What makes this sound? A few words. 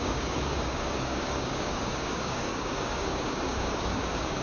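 rain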